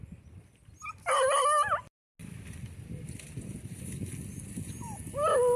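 A dog giving two drawn-out barks with bending pitch, one about a second in and another about five seconds in, with wind noise on the microphone behind the second.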